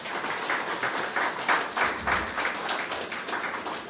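A small seated audience applauding, a steady patter of many hand claps.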